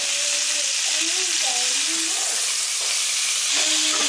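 Wood duck searing in hot bacon grease in a frying pan: a steady loud sizzle.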